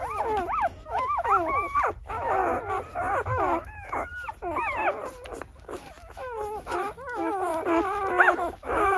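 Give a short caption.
A litter of five-day-old Portuguese Water Dog puppies squeaking and whimpering as they nurse, with many thin, wavering calls overlapping.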